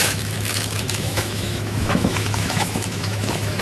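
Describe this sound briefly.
Handling noise.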